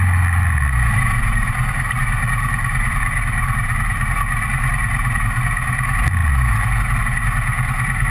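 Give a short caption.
Ducati ST4S's 996 cc L-twin engine running under way, heard from the handlebars.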